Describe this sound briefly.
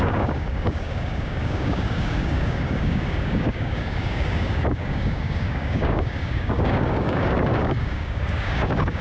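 Wind rushing and buffeting over the microphone of a camera carried by an inline speed skater at race speed, in irregular gusts, over the rolling noise of skate wheels on asphalt.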